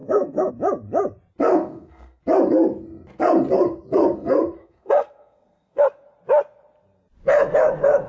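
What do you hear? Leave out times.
Angry dog barking over and over.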